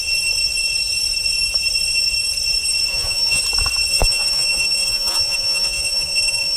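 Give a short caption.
Steady high-pitched insect drone, several even tones held without a break.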